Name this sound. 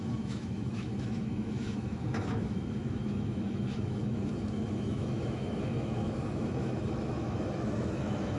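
gas burner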